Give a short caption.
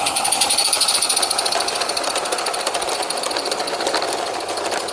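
Garden-scale live steam locomotive hauling a train of small wagons past: a rapid exhaust beat and steam hiss with the wheels rattling along the track.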